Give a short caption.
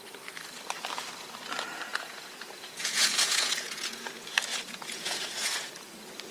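Dry twigs and tinder rustling and crackling as small twigs are laid over a freshly lit jute tinder nest on birch bark. The crackles are irregular.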